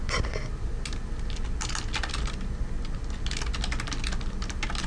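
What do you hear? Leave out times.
Typing on a computer keyboard.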